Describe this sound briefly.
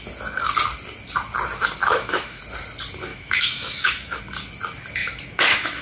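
Close-up eating of fried instant noodles: irregular chewing and mouth smacking with crunchy bites, in uneven clusters.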